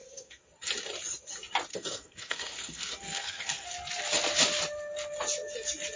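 Cloth and a bag being handled: irregular soft rustling and crinkling, starting about half a second in. A faint steady tone comes in about three and a half seconds in.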